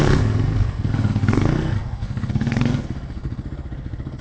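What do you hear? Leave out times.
Dirt bike engine revving hard in repeated bursts, its pitch rising and falling, as the bike claws up rock ledges.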